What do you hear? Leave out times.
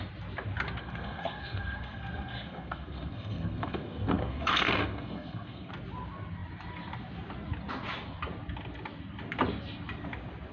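Hands working a rubber drive belt onto a scooter's CVT pulley and clutch: faint scrapes and light clicks of the belt and metal parts.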